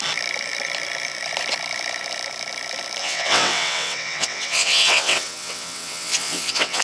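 Small Yorkshire terrier growling at a person's hand, with growl bursts about half a second and three and a half seconds in. In the second half comes a run of sharp snaps as she lunges at the hand.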